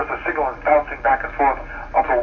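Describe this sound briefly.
Speech: a person talking continuously, with a narrow, radio-like sound.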